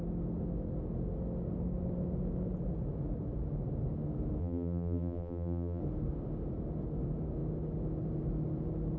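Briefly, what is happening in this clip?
Hyundai Veloster N's 2.0-litre turbocharged four-cylinder engine and exhaust, heard from inside the cabin while cruising.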